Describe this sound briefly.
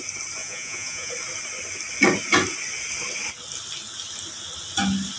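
Diamond-cut dough chips deep-frying in hot oil: a steady, busy sizzle, with a few sharp taps of the slotted spoon against the pan. The oil is still bubbling hard, so the chips are not yet cooked through.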